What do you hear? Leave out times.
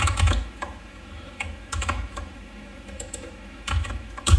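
Computer keyboard keystrokes, faint, typed in short irregular runs with pauses between them.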